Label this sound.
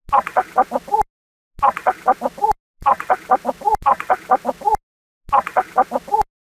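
chicken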